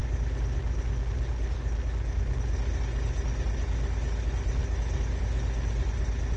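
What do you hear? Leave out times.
Volvo A25G articulated hauler's diesel engine idling steadily, heard from inside the cab as a constant low drone.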